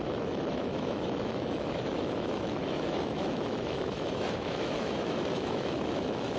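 Steady wind rush on the microphone of a camera riding on a moving vehicle, mixed with the vehicle's running noise, with no change through the stretch.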